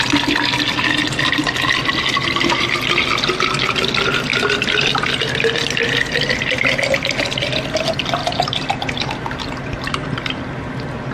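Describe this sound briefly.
Water pouring from a plastic gallon jug into a smaller plastic water bottle, the pitch of the filling rising steadily as the bottle fills.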